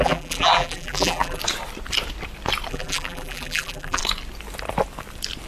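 Close-miked eating of soft braised meat: a string of irregular biting and chewing clicks and mouth smacks, with a louder moment about half a second in.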